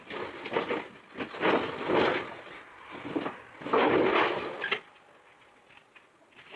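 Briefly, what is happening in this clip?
Irregular handling noises: rustling, knocks and clatters of parts and tools being moved.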